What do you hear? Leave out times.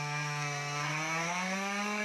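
Two-stroke chainsaw cutting a felled coconut palm trunk into sections.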